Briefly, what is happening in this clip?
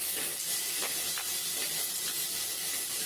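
Vegetables sizzling in a hot aluminium pot while a wooden spatula stirs them, with many small scraping knocks of the spatula against the pot over a steady frying hiss.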